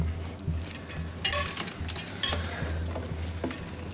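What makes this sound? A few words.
IV line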